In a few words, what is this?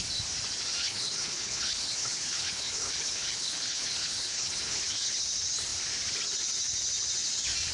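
insects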